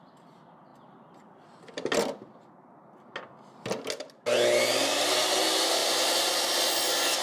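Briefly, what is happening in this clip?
A few knocks and clicks as wooden trim is handled on the saw table.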